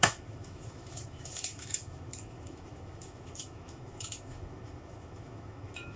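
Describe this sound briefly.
Eggshells being cracked and pulled apart over a porcelain mixing bowl as the eggs are separated.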